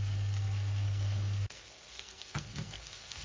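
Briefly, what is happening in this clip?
Two plant-based burger patties sizzling as they fry in a nonstick frying pan.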